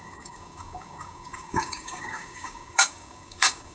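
White plastic case of a DIN-rail energy meter being pressed back together, with faint handling scrapes and then two sharp plastic clicks about half a second apart near the end as the front cover seats.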